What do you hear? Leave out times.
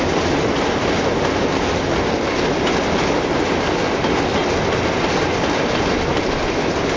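A train running past close by, its wheels clattering steadily over the rail joints for the whole stretch.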